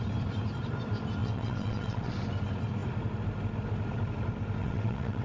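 Small boat's outboard motor running steadily under way, a continuous low drone.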